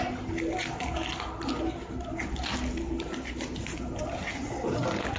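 Hands fitting padded dividers into a nylon drone backpack: scattered fabric rustles, scrapes and soft taps.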